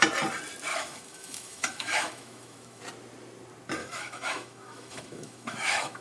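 Metal spatula scraping and clinking against a frying pan and a china plate as pancakes are lifted out and flipped onto the plate. There are about seven short scrapes and taps, over faint sizzling from the hot pan.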